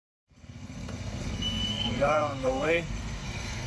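Steady low rumble of a moving car heard from inside the cabin, engine and road noise fading in about half a second in; a voice speaks briefly near the end.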